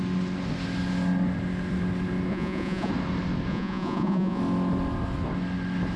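A fishing boat's engine running steadily under way, holding an even pitch, with a broad rushing noise over it.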